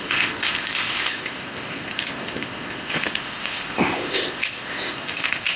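Hands handling a padlock and looking for its steel key: scattered small clicks, taps and rustling, with one sharp click a little before the end and a quick run of clicks just after it.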